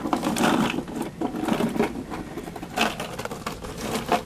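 Irregular rustling with small clicks and knocks from the camera being handled and repositioned over a cutting board.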